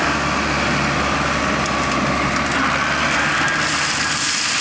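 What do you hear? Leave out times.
Fiat 780 tractor's diesel engine running steadily under load while a rear-mounted flail mulcher shreds dry corn stalks.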